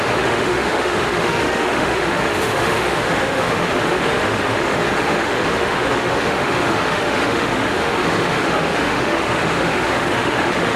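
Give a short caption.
A steady, loud rushing noise with a mechanical character, with a few faint clicks.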